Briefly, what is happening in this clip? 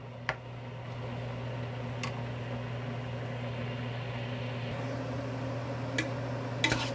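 A metal utensil clicking and knocking irregularly against a cooking pot as seaweed is stirred, over a steady low hum.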